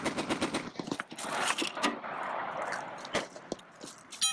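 Metal clanks, knocks and scraping as a cartridge case is pushed into the breech of a Soviet D-30 122 mm howitzer, with a short ringing metallic clang near the end.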